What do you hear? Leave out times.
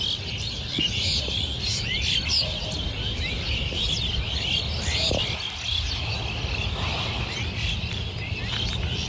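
A flock of birds chirping and calling continuously, many short high calls overlapping, over a steady low rumble.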